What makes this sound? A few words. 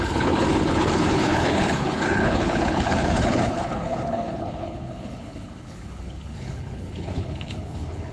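golf cart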